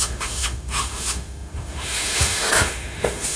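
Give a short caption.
Harbor Breeze Orcacoke 42-inch ceiling fan slowing down.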